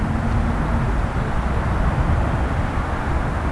minsk, october square, live forever
Minsk, Belarus, 20 August 2009, 20:32